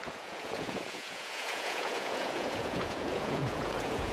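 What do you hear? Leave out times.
Rough sea surf washing against concrete breakwater blocks, mixed with strong wind buffeting the microphone.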